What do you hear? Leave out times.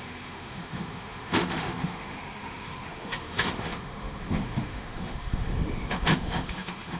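JCB 3DX backhoe loader's diesel engine running under load while the backhoe digs, with repeated knocks and scrapes from the bucket and arm working the soil.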